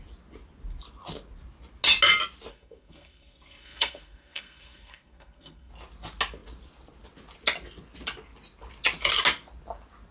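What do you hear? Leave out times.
Metal chopsticks and a metal spoon clinking and scraping against a porcelain bowl, in sharp clicks spaced irregularly with a few louder ones, with chewing between.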